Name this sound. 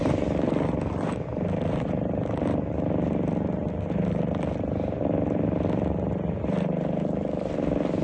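drone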